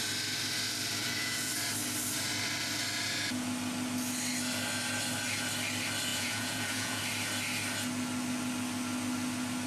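Belt grinder running steadily, with the hiss of a steel knife being ground against the abrasive belt. The sound changes abruptly about a third of the way in.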